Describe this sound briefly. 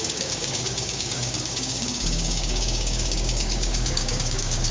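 Lawn sprinklers spraying: a steady high hiss of water with fast, even ticking.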